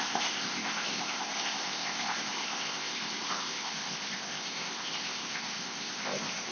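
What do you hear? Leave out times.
Catfish frying in oil under a glass lid in a skillet: a steady sizzle, with a few brief sharp clicks now and then.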